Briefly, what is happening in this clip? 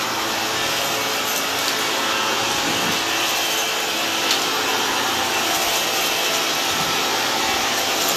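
Shark Lift-Away upright vacuum cleaner running on carpet with a steady motor hum.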